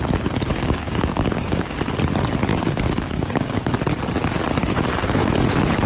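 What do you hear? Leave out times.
Rain drumming on a tent's fabric, heard from inside the tent.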